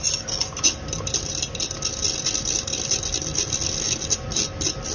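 A metal fork scraping and pressing lemon pulp against a small fine-mesh stainless steel sieve to strain out the juice. The sound is a quick, irregular run of scratching strokes.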